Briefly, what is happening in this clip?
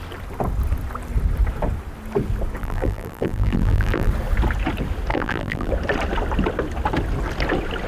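Small waves lapping and slapping against the hull of a small fishing boat in irregular knocks, with wind rumbling on the microphone.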